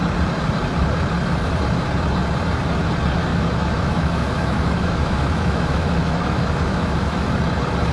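A vehicle engine idling: a steady low hum that holds the same pitch throughout.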